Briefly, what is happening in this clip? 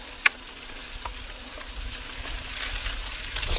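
Mountain bike riding fast down a dirt trail: wind rumbling on the camera microphone and tyre noise, with scattered sharp clicks and rattles from the bike over the ground.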